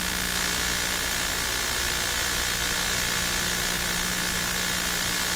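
Steady hiss with a faint low hum and no other sound: the background noise of a silent home-movie transfer.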